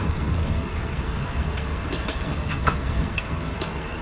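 A few faint, isolated clicks from a computer mouse and keyboard over a steady low hum of room and microphone noise.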